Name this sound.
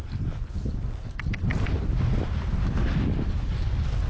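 shotgun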